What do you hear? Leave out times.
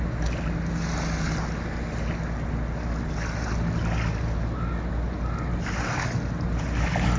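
Steady low drone of a boat's engine, with water wash and wind noise over it.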